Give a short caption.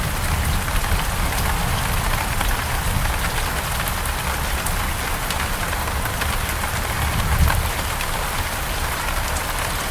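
Steady rain falling on several kinds of surfaces, with scattered sharp drop ticks.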